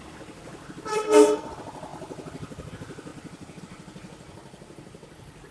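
A single short horn toot of about half a second, a little over a second in. Under it a small engine runs with a steady rattle that slowly fades.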